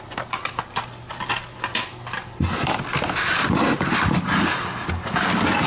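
Blister-packed Hot Wheels cars on card backs being handled and pulled from a cardboard case: a run of sharp clicks and plastic crackles, then denser rustling with dull knocks of card against cardboard from about two and a half seconds in.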